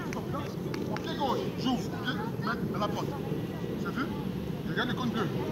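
Children's voices chattering and calling in short, high-pitched snatches, over a steady low background rumble.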